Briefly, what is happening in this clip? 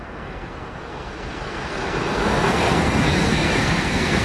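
Tokaido Shinkansen bullet train passing through the station at high speed without stopping.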